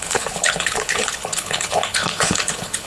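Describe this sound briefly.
Pug puppy licking and smacking yogurt off a spoon: a quick, irregular run of small wet licking clicks.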